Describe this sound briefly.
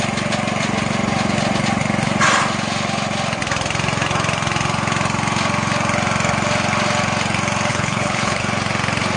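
Small 6.5 HP petrol engine running steadily under load, driving a chaff cutter's rotating blades as corn stalks and grass are fed in and chopped.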